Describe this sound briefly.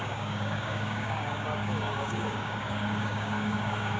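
Caterpillar D6R XL bulldozer's diesel engine running under load as it pushes brush and soil with its blade.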